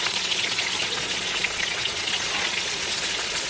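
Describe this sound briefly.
Breaded fish fillets deep-frying in hot oil in a cast iron skillet: a steady sizzle with constant crackling and popping.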